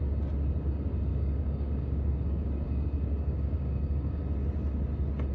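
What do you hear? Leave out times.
Airbus A320 cabin noise in the climb after takeoff: the engines and the airflow make a steady, loud low rumble, with a few faint steady tones running above it.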